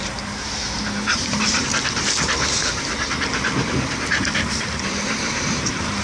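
Dogs panting close up, in quick short breaths.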